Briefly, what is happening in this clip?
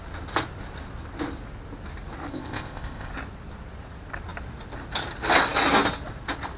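Thin sheet-metal panels of a small folding portable charcoal barbecue clicking and clattering as they are unfolded and fitted together.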